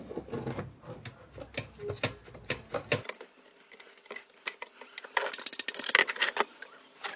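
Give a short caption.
Disassembled electric hand planer being handled: its plastic housing and small metal parts give scattered clicks, taps, scrapes and light rattles.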